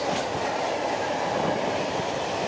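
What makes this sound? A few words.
freight train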